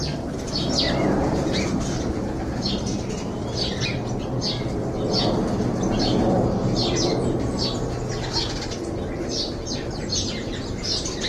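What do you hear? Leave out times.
Sparrows chirping: a steady run of short, high, repeated chirps.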